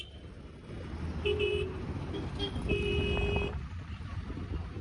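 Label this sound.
vehicle horn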